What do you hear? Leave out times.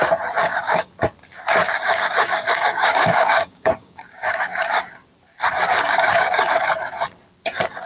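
Ripe palmyra palm fruit rubbed by hand against a perforated stainless-steel plate to squeeze its pulp through the holes.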